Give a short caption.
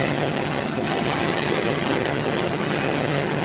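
Double-stack intermodal container cars rolling past close by: a steady rumble of steel wheels on the rails with irregular clicks and clatter, and a few brief high wheel squeals now and then.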